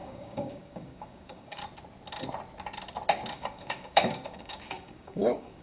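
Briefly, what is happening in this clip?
Long-handled ratchet wrench working a long bolt out of a John Deere 5520 tractor's frame.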